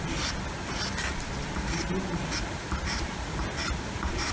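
Pencil drawing eyelashes on paper: short, light strokes, faint scratches about twice a second.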